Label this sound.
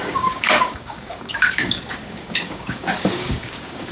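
puppy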